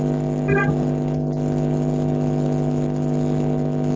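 Steady electrical hum made of several fixed pitches, carried over a video-call audio line, with a brief faint sound just under a second in.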